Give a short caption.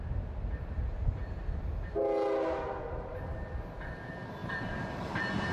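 A freight locomotive's multi-chime air horn sounds the grade-crossing signal: long, long, short, long, with the final long blast loudest. Under it the diesel locomotives rumble in as they reach the crossing.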